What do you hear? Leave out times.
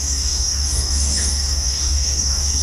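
Steady high-pitched insect chorus trilling without a break, over a low steady hum.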